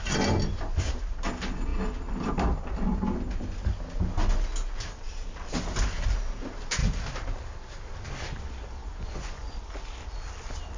Borschemich, Erkelenz, Alter Kirchweg - slow walk
Borschemich, half abandoned village, slow walk along Alter Kirchweg, trying to approach the howling dog.
(tech: SD702, DPA4060)